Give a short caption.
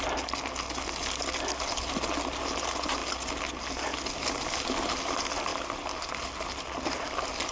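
Mountain bike riding over a dirt and leaf-litter trail: tyres crunching and the bike rattling and clicking over bumps.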